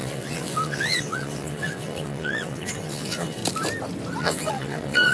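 Macaque monkeys giving many short, high squeaks and chirps, each rising then falling in pitch, several a second, over a steady low background noise.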